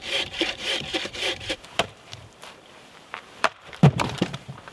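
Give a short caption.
Birch log being cut with a hand saw.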